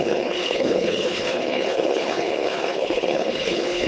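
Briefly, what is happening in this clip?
Electric hand mixer running steadily at speed, its beaters mixing cookie dough in a plastic bowl, with a thin high whine over the motor and scattered knocks of the beaters against the bowl.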